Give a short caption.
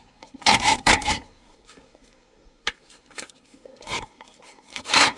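Hand saw cutting in several bouts of quick back-and-forth strokes, with short pauses between bouts.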